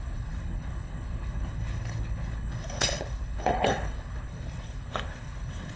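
Metal buckle and leather strap being handled: a few sharp clicks, the loudest about halfway through with a quick pair just after, over light rustling.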